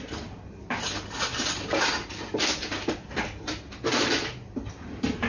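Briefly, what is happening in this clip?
Kitchen handling noises while a lasagna is assembled: several short scraping and clattering sounds.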